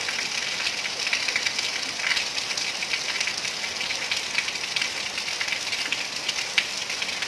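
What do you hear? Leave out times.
Steady rain falling on a wet flat concrete rooftop: an even hiss of fine drop patter.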